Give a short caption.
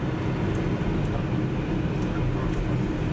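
Car interior road noise: a steady low rumble of engine and tyres while driving along a paved road.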